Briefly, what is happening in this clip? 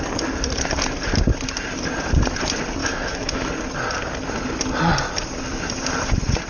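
Mountain bike ridden fast down a dirt trail.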